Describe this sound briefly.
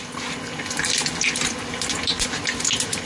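Bread pakora deep-frying in hot mustard oil in an iron kadhai, sizzling with many small irregular crackles and pops.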